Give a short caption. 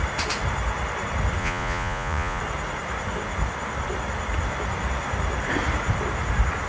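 Steady low rumble and hiss of background noise.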